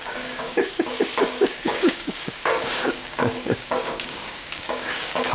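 A man laughing hard in a long run of short pitched bursts, over the faint sizzle of chicken frying on a griddle.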